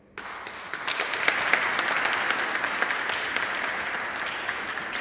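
Audience applauding, starting about half a second in as a dense patter of many hands clapping.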